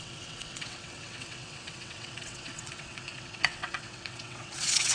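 Oil crackling faintly in a hot pan, with a couple of light clicks about three and a half seconds in. Near the end a loud sizzle starts as a masala-coated whole fish is laid into the hot oil.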